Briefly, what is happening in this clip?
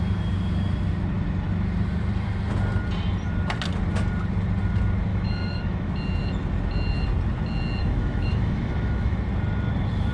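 A vehicle engine runs steadily under a backup alarm.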